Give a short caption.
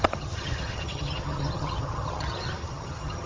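Wind rumbling on the microphone in open grassland.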